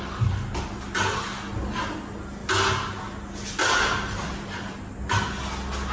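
Steel hand trowels scraping and smoothing decorative plaster across a wall panel: a series of short, irregular scrapes that fade quickly, the loudest two about two and a half and three and a half seconds in.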